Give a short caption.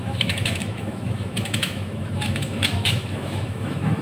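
Kitchen knife peeling and slicing raw green mango: a string of short, crisp scrapes and clicks as the blade cuts through the firm fruit.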